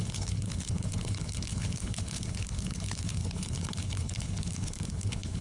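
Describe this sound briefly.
Wood fire burning in a fireplace: frequent irregular sharp crackles and pops from the logs over a steady low rumble of flame.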